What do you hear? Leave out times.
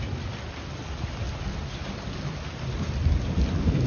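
Thunder rumbling over steady heavy rain.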